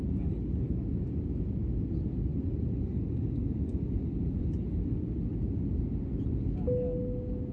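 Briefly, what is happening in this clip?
Airliner cabin noise on the approach: the steady, low rush of the engines and airflow heard from inside the cabin.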